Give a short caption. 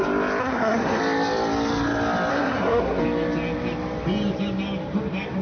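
A pack of NASCAR Cup stock cars' V8 engines running past, the pitch sweeping up and falling away as the cars go by, the sound loud and continuous.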